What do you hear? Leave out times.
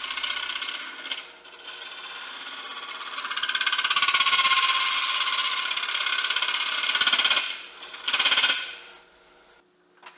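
Turning tool cutting the base of a wooden bowl spinning on a wood lathe, a loud scraping hiss of shavings coming off in long passes.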